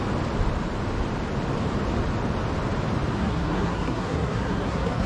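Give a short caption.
Steady rushing roar of a fast, silty river running through whitewater rapids.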